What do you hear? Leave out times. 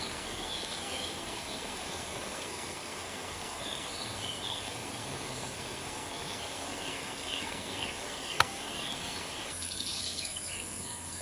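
Outdoor wildlife ambience: small birds chirping over a steady background hiss.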